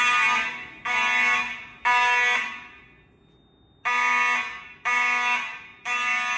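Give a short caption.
FCI mechanical fire alarm horns sounding the temporal-three evacuation signal.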